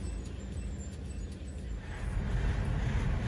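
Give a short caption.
Congested road traffic with cars moving slowly in a queue.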